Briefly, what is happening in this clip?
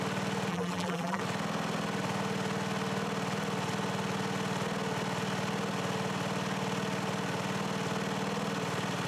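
An 11 hp Briggs & Stratton engine running steadily under load, belt-driving a large Chrysler alternator that is supplying welding current. The alternator's heavy field load drags on the engine, which runs at raised RPM to make up for it.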